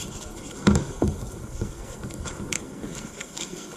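Handling noise of a bike helmet being put on and its chin strap fastened: rustling and small clicks, with two dull bumps about a second in.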